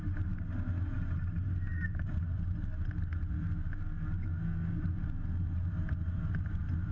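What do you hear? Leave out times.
BMW M3 rally car's engine heard from inside the stripped cockpit, running hard at speed with a loud, steady drone that rises and dips a little in pitch as the driver works the throttle through the stage.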